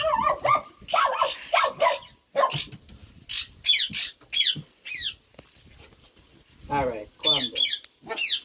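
A small dog whining and yelping in a string of short, high-pitched cries that fall in pitch, while it is held wet and having its face fur trimmed with scissors.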